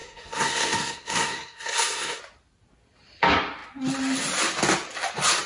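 Hand-twisted salt grinder crushing salt crystals in a run of short gritty strokes, a few a second, pausing briefly before a second run. A single sharp knock about halfway through is the loudest sound.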